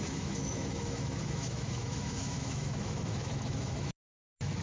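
Steady low rumbling background noise, broken by a sudden half-second dropout to silence about four seconds in.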